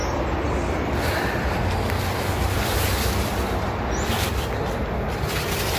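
Wind buffeting the phone's microphone, a steady low rumbling noise outdoors, with a couple of faint short high chirps.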